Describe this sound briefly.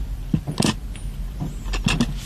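Wera 8790 HMC Zyklop 1/2-inch chrome steel sockets in plastic hang-tag holders being handled and moved about on a board. A handful of sharp clicks and knocks.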